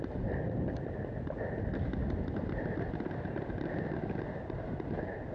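Footsteps of a paintball player moving quickly over dry leaves and grass, with gear rattling and many scattered sharp clicks and pops.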